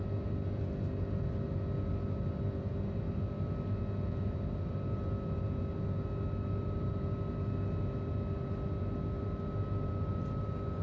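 Airliner cabin noise: the steady drone of jet engines and airflow heard from inside the passenger cabin, with a faint steady whine that grows clearer about halfway through.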